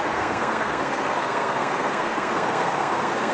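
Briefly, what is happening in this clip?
Steady rushing background noise with a faint high whine above it and a couple of faint clicks.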